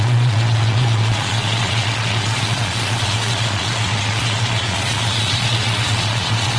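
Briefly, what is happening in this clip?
Stir-fried rice cakes, meat and cabbage sizzling in a stainless frying pan on an electric coil stove, over a steady low hum.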